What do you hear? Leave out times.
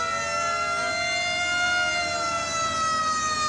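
Several antique fire truck sirens wailing at once, their pitches slowly rising and falling and crossing one another.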